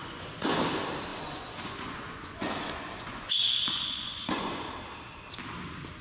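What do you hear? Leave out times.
Tennis rally on an indoor hard court: sharp racket strikes and ball bounces at an irregular pace, with several short high squeaks of sneakers on the court surface as the players change direction.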